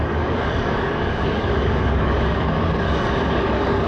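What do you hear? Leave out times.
Twin-engined jet airliner's engines at high power on the runway.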